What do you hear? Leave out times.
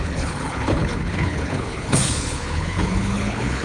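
Front-loading garbage truck's engine running and revving up several times as its hydraulics work, with several sharp hisses of air from the air brakes.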